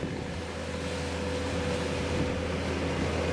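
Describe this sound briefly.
Kubota compact track loader's diesel engine running steadily under load while the grapple works.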